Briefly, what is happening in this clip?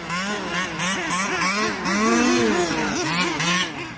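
A radio-controlled car's motor whining up and down in pitch as it repeatedly accelerates and slows, with scattered knocks.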